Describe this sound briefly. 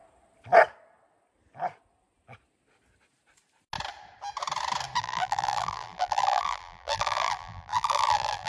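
A dog barks a few times, the first bark loud and the later ones quieter.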